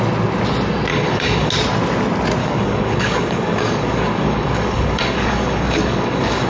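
Steel spoon stirring thick soya chunk manchurian gravy in a non-stick kadai, knocking and scraping against the pan. There are a handful of sharp clinks, three close together about a second in, over a steady low hiss.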